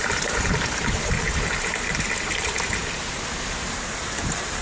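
Tea poured in a thin stream from a metal teapot held high into a small tea glass, splashing as it fills, with the glass tipped back into the pot near the end. Wind rumbles on the microphone throughout.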